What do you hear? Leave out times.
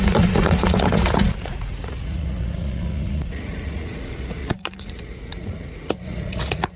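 A car tyre rolling slowly over small plastic and metal objects and crushing them.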